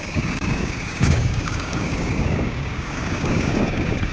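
Wind buffeting the microphone of a camera on a moving mountain bike, over the rumble of tyres rolling on packed snow. A short run of sharp clicks and rattles from the bike comes about a second in.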